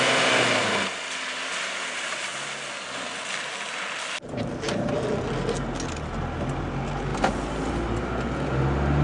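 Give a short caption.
Mercedes G-Wagen 240GD's diesel engine heard from inside the cab while driving, revving up and falling back through the gears.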